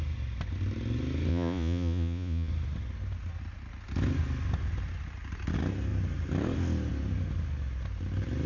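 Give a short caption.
Moto Guzzi Stelvio 1200's transverse V-twin running through a Mistral Exagon aftermarket silencer with its dB-killer baffle removed.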